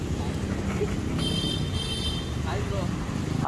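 A motorcycle engine running steadily, a low rumble. About halfway through come two short high-pitched beeps, half a second apart.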